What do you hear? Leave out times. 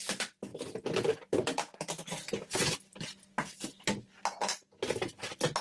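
Vacuum cleaner parts being unpacked from a cardboard box: irregular clinks and clanks of metal extension tubes among rustling plastic packaging and cardboard.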